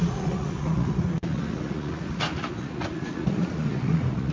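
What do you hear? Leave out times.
A motor vehicle engine running steadily, with scattered light clicks and taps over it.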